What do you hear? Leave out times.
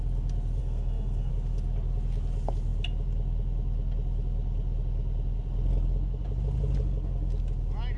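L494 Range Rover Sport engine running at low speed as the SUV crawls through a ditch, a deep, steady rumble.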